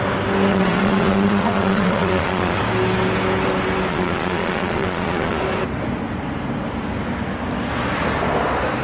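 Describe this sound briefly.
Steady road-traffic noise with the low hum of an engine.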